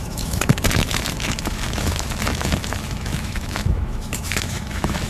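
Hands squeezing and digging into a heap of soft white powder close to the microphone: continuous dense crunching and crackling, with the loudest crunch about half a second in.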